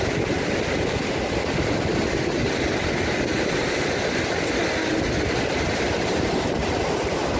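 Wind buffeting the microphone in a steady low rumble, over the noise of rough surf breaking against a sea wall.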